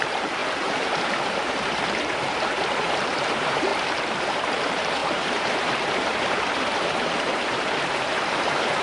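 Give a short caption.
Stream water rushing steadily over rocks, an even splashing hiss.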